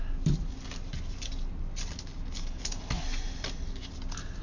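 Trading cards handled by gloved hands on a table: a scatter of soft clicks and rustles as cards are picked up and sorted.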